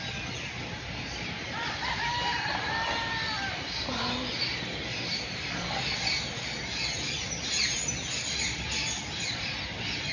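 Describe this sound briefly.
Dawn chorus: many birds chirping and twittering at once.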